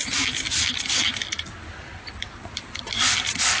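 Hand-pumped trigger spray bottle being squirted in several quick hissing sprays in the first second and a half, then once more shortly before the end.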